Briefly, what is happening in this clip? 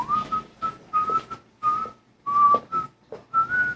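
A person whistling a short tune: a string of held notes at nearly one pitch with small steps and slides.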